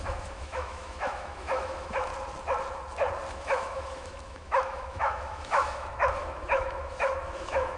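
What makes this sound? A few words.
dog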